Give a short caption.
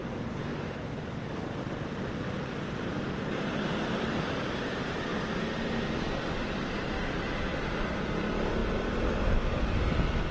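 Steady road-traffic noise heard from a vehicle on a city avenue.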